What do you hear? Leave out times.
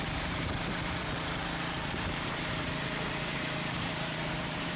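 Steady engine drone with wind and road noise at highway speed.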